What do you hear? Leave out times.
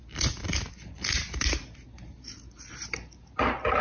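Raw salmon fillet being handled on a plastic cutting board.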